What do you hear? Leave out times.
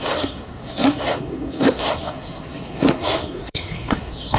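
Small birds chirping in the background.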